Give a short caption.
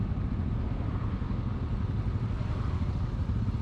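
Kawasaki Versys 650 parallel-twin motorcycle running steadily on the road, recorded on a GoPro without an external mic. The sound is a constant, low-heavy rush with no breaks.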